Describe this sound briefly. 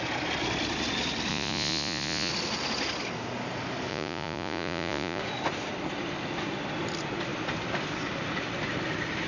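Two Class 47 diesel locomotives, each with a Sulzer 12LDA28 V12 engine, hauling coaches away under power.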